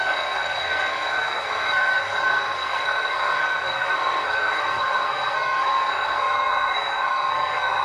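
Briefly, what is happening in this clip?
HO-scale model freight train of tank cars rolling along the track, a steady running noise with a constant high hum.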